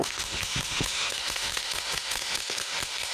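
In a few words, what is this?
paintball marker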